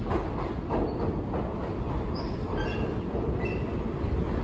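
R160 subway train entering an underground station. Its wheels rumble loud and steady, clacking over rail joints about three times a second at first. Then come several short high squeals as the cars pass along the platform.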